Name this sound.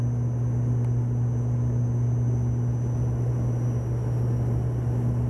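airplane cabin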